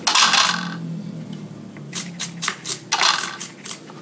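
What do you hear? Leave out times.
Kitchen knife chopping shallots and garlic on a wooden cutting board.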